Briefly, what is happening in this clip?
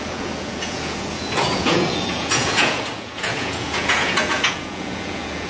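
Die casting machinery running: a steady mechanical din with repeated hissing, clanking surges.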